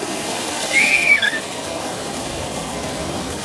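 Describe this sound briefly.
Ocean surf breaking on rocks and seawater rushing and washing through a rocky tide pool, a steady noise throughout.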